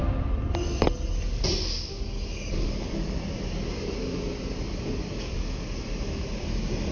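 Self-serve car wash high-pressure wand spraying water onto a car, a steady hiss of spray. Two sharp clicks come about a second in, and a louder hiss about two seconds in.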